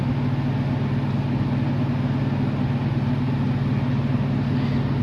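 A steady, unchanging low hum of a running motor or fan.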